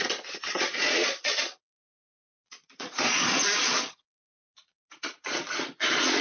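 Cordless drill driving screws into a plastic CRT television cabinet, in three bursts of one to two seconds each.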